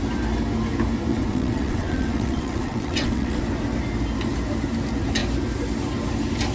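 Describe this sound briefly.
Steaks sizzling on a charcoal grill over a steady low mechanical hum, with sharp metal clicks now and then as tongs strike the steel grate and plate.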